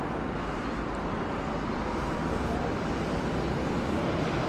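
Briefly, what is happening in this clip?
Steady city street ambience.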